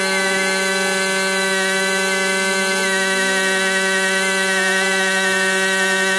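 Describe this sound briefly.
Pneumatic palm sander with a round pad running steadily with a high whine, sanding the old graphics off a fibreglass boat hull down to the gel coat.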